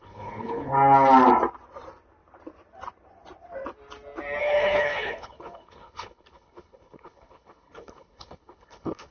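A cow mooing twice, each call about a second long, the first a little after the start and the louder of the two. Soft clicks and smacks of eating by hand and chewing run between and after the calls.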